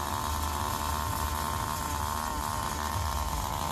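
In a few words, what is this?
motorized bicycle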